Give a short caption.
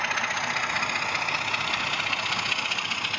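Model diesel locomotive running along the layout track with a steady engine sound that grows louder as it comes close, peaking as it passes.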